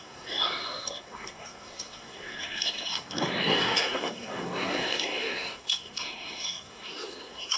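Bonsai wire scraping and clicking against a bonsai pot as it is threaded through the drainage holes and bent into a cross to anchor the tree. Two longer scrapes in the middle, then a few sharp clicks.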